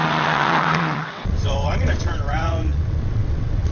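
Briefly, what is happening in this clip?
LQ4 V8 in a 1981 Camaro Z28 pulling hard through the gears of its T-56 six-speed.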